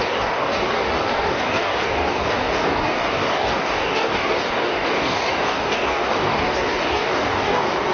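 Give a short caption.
Subway train running through the station: a loud, steady noise of wheels on rails.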